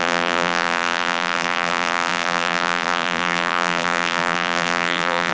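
Falcon 9 rocket's nine Merlin engines at liftoff, heard on the launch feed as a steady crackling noise.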